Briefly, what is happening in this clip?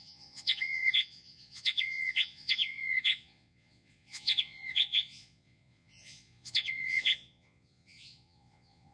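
A prenjak (small Indonesian warbler) calling repeatedly: short, sharp chirps that come singly and in quick runs of two to four, about twenty in all.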